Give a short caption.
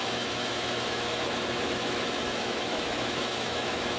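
Enco 6-inch by 48-inch belt sander running steadily: an electric motor hum under a continuous hiss from the moving belt.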